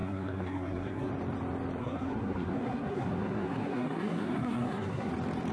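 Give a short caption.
Onboard sound of a Briggs & Stratton LO206 kart's single-cylinder four-stroke engine running hard at racing speed.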